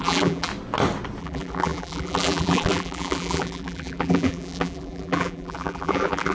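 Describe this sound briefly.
Plastic wrapping crinkling and tearing as a sealed box of trading cards and its wrapped packs are opened by hand, in irregular bursts with short pauses and a few sharp clicks.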